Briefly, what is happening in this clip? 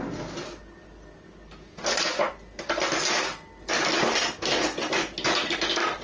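Rummaging through a kitchen drawer: metal utensils clattering, with scattered knocks.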